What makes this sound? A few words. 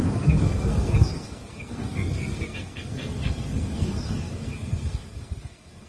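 birds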